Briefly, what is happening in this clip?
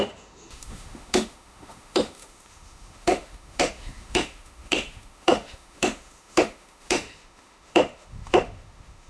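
Cold Steel Trail Hawk tomahawk chopping into a hard seasoned elm log: a long run of sharp, single chops.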